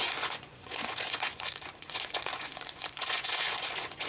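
Clear plastic zip-top bag crinkling in the hands as it is folded, pressed flat and closed, with a brief lull a little over half a second in.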